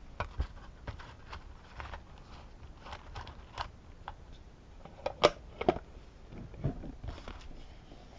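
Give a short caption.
Close-up paper handling: slips of paper rustling and clicking as they are sorted and picked out of a metal tin.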